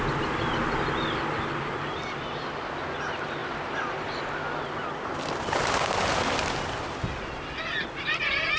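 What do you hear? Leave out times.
A steady background rush opens the clip.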